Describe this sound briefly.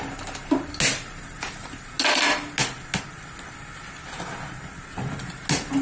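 Slit, oiled red chillies roasting directly over a gas flame, giving scattered sharp crackles and pops.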